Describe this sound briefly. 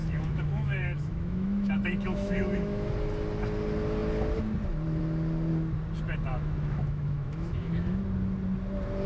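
Opel Corsa OPC's 1.6 turbo four-cylinder heard from inside the cabin, accelerating with its exhaust cut-out valve open ahead of the catalytic converter. The engine note climbs and drops back at each shift, several times over.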